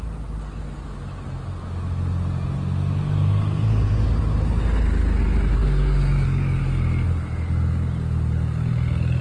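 A motor vehicle driving past: its engine rumble grows louder to a peak about four and a half seconds in, then fades away.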